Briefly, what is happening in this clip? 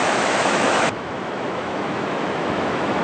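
Steady rushing of river water over rapids.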